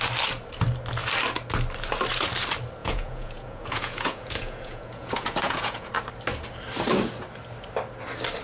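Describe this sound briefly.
Cardboard Upper Deck hockey card hobby box being torn open along its perforated strip and its lid flaps opened, with irregular clicks, taps and rustling as the box and the packs inside are handled.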